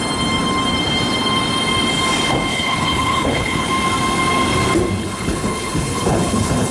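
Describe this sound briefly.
Keihan 3000-series electric train pulling out. Its motor whine rises steadily in pitch as it picks up speed.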